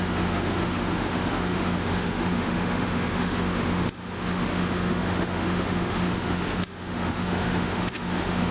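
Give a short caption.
Steady low drone of an MBTA commuter train's diesel locomotive idling while the train stands still, with a constant hum underneath.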